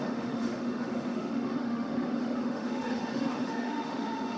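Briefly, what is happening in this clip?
Tram pulling away and running, heard from inside the car.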